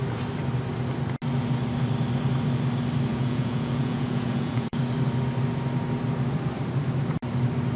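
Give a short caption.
Steady low mechanical hum of a large hall's ventilation, broken by several abrupt cuts.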